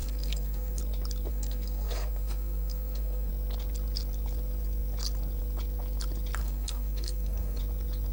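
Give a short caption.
Close-miked chewing and biting of a hand-eaten meal of rice, dal and jackfruit curry.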